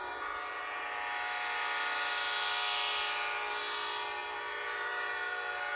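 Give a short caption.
3D-printed replica of a Nathan Airchime P5 five-chime train horn, blown on air at 120 psi: four long blasts of a steady multi-note chord.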